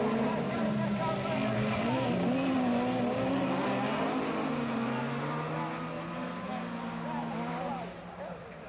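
Several rallycross cars' engines running hard as the pack passes, the revs rising and falling through gear changes and corners. The sound drops away about eight seconds in as the cars move off into the distance.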